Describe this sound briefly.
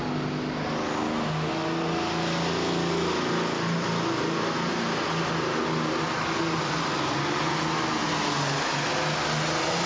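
John Deere 4450 pro farm pulling tractor's diesel engine running hard at full throttle under pulling load.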